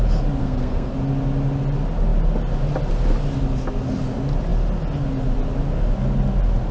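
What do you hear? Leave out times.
Jeep Compass Trailhawk's 2.0-litre turbo-diesel engine heard from inside the cabin while driving a dirt off-road track, over a steady low rumble. Its note rises and falls repeatedly as the throttle is worked.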